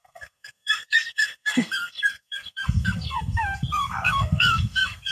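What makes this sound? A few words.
dog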